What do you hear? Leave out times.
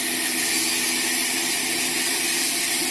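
Electric horizontal band sawmill running steadily, its band blade sawing lengthwise through a log on the rail carriage, a constant hum under a high hiss.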